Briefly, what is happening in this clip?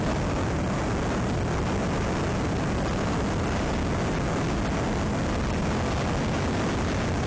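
Enduro motorcycle engine running steadily at road speed, heard loud and close from the moving bike, under a dense rushing noise.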